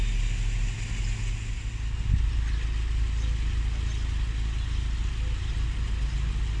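Steady low rumble of an idling diesel rail vehicle, with a single knock about two seconds in.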